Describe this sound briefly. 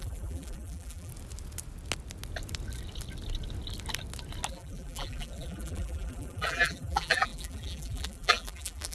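Small wood fire crackling under an aluminium pan, over a steady low rumble.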